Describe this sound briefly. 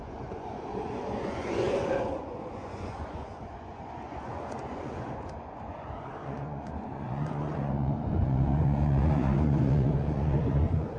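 Highway traffic, semi trucks among it, passing on an interstate.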